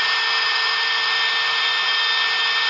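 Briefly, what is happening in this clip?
Steady whine and rush of an aircraft in flight.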